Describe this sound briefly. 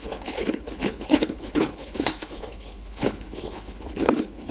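Crushed ice being bitten and chewed, picked up close by a clip-on microphone.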